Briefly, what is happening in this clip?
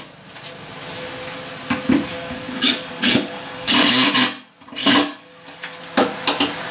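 Wooden boards being handled and shifted against one another: an irregular run of short scraping, rubbing and knocking sounds.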